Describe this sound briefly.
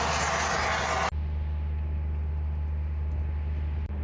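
Thermal lance burning.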